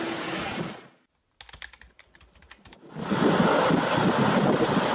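Boeing 787-8's GEnx turbofan engines running, fading out about half a second in to a near-silent gap with a few faint clicks. The engine noise comes back louder just past two and a half seconds in as the airliner begins its takeoff run.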